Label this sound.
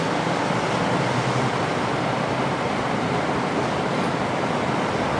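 noise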